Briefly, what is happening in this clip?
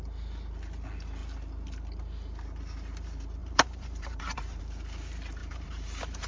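Close-up chewing and biting of pizza, with small wet mouth sounds, over a steady low hum.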